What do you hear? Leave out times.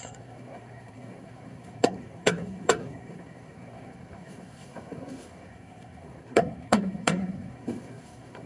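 Repeated sharp hammer taps on a Honda Fit rear brake drum, seating it back over the new wheel bearing hub. A few scattered blows come first.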